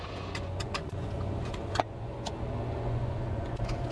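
Car engine and road noise heard from inside the cabin: a steady low hum that grows a little louder, with a few light clicks, the sharpest about halfway through.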